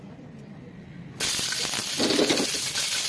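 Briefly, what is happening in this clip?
Red and green bell pepper pieces hitting hot oil in a smoking wok.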